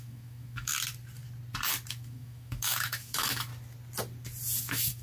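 Card stock being handled and glued: a string of short paper scrapes and rustles, about one a second.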